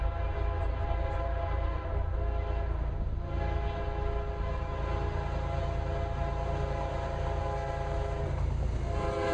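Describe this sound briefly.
CSX diesel freight locomotive approaching and passing with its air horn sounding in long blasts over the engine's low rumble.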